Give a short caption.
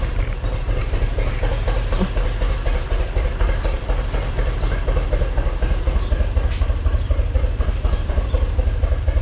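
UTB 445 tractor's diesel engine idling steadily, a fast even low throb.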